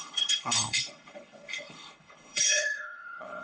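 A single sharp clink of a small hard object, ringing on briefly with several high tones that fade over about a second.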